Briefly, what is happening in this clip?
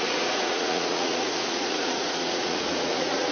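PTP CNC machining centre for furniture panels running: a steady whir and hiss with several steady hums underneath, without separate cutting strokes.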